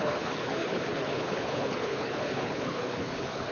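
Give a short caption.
Steady indistinct chatter of many voices in a busy hall.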